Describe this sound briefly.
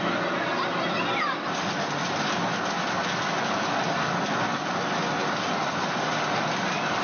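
Olive mill machinery running steadily, a continuous mechanical hiss and rumble, with many people, adults and children, talking over it at once.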